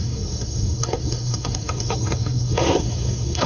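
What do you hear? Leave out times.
Knocks and clacks from a Honda Spree scooter's kick-start lever being kicked.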